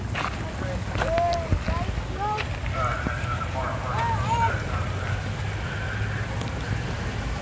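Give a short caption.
Shallow stream rushing over rocks, a steady rush of water with a low rumble underneath.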